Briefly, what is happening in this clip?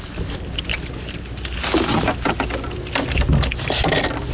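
Irregular knocks and rustling as a freshly landed fish is handled on a plastic kayak deck and gripped in a towel to be unhooked.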